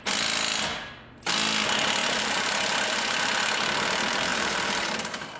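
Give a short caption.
Pneumatic air hammer with a pickle fork bit rattling against a stuck tie rod end to split it from the steering knuckle.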